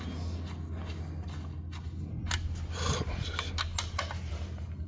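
Small metallic clicks and scrapes as a steel bolt is pushed and threaded by hand through an alternator's mounting bracket, with a run of sharp taps between about two and a half and four seconds in, over a steady low hum.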